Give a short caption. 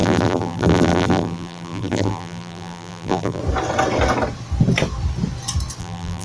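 Electric sewing machine running steadily, stitching a zigzag seam through fabric.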